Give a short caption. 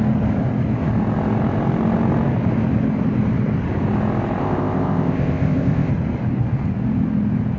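Honda CB500X parallel-twin engine, fitted with a GPR Furore Nero exhaust, running at a steady cruise under the rider, with wind rushing over the helmet-mounted microphone.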